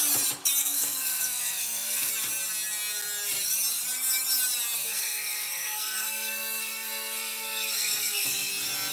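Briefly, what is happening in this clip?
Angle grinder's abrasive wheel cutting into a microwave oven's sheet-metal casing: a loud grinding with the motor's pitch sagging and recovering as the wheel bites.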